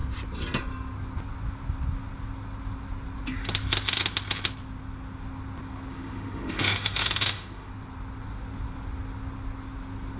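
Electric arc welder laying two short tack welds, each a burst of crackling and spitting lasting about a second, the first a few seconds in and the second a couple of seconds later, with a few light metal clicks near the start and a steady low hum throughout.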